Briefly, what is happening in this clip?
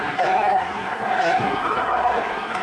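Steady outdoor rumble and noise.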